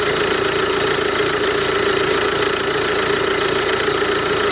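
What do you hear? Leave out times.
Kia Ceed CRDi diesel engine idling with its ribbed accessory belt running, a steady loud rushing noise and high squealing from the belt's idler pulley, whose bearing is worn.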